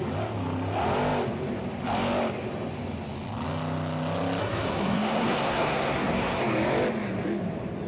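Monster truck's supercharged V8 engine revving hard in repeated bursts, its pitch rising and falling, with a longer, sustained rev in the middle.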